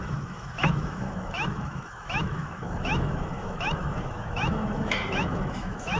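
A short, high, rising squeak repeating evenly about every two-thirds of a second, over a faint low murmur.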